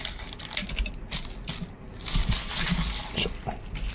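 Foil-wrapped baseball card packs being handled and set down on a table mat: scattered crinkles and light taps, thickening into a steadier rustle in the second half.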